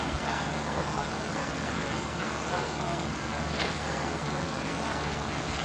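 Steady hiss and low hum of an old courtroom recording in a pause between speakers, with faint, distant voice fragments under the noise.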